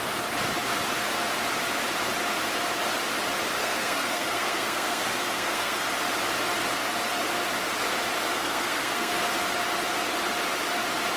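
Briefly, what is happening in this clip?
Car wash tunnel's overhead air dryer blowers running.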